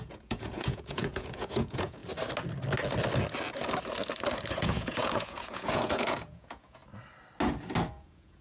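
Rigid clear plastic blister packaging being pried and bent open by hand, a dense crackling and clicking with a louder sharp snap about five and a half seconds in, then a few more clicks near the end.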